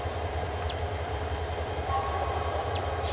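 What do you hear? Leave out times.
Diesel-hauled train running along the track.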